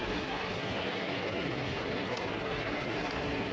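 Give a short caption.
Surf washing on a beach, with wind buffeting the microphone.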